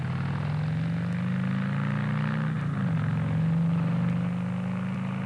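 An engine running at a steady speed: its pitch creeps up slightly, dips briefly about halfway, then holds steady.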